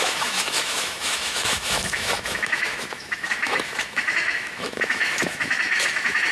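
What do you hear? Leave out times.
Mallard duck calls blown in runs of quacks and fast feed chatter, with short pauses between runs.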